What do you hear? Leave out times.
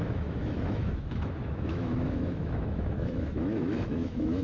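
Dirt bike engine revving up and easing off again and again, its pitch climbing in quick sweeps and dropping as the throttle opens and closes while riding.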